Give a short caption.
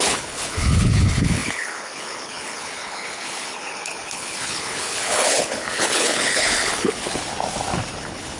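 Rustling and handling noises inside a nylon tent.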